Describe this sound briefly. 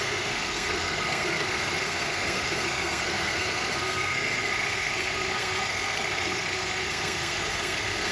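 Nissan Serena C27 engine idling steadily, turning its freshly replaced accessory drive belt and pulleys.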